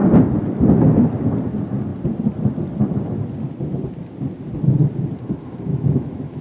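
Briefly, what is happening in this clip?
Steady rain.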